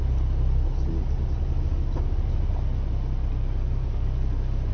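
Steady low rumble of a car driving, as picked up by an in-car dashcam.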